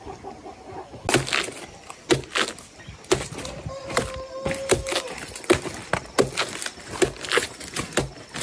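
Repeated sharp chopping strokes, about one a second and often in quick pairs. A brief held call sounds about halfway through.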